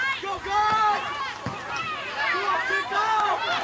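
Several people calling and shouting over one another, with no clear words, and one short dull knock a little before the middle.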